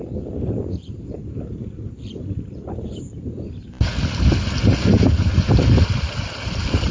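Wind buffeting the microphone: an uneven low rumble that abruptly grows louder about three and a half seconds in, with a steady hiss over stronger gusts.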